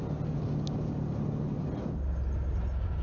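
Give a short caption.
Can-Am Maverick Sport side-by-side's engine running under way on a dirt trail, a steady drone that wavers with the throttle.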